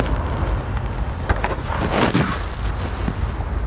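Steady low outdoor background rumble, with a few short rustling and clicking handling noises around the middle.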